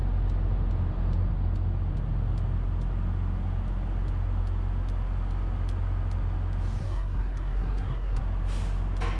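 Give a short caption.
Steady low mechanical rumble.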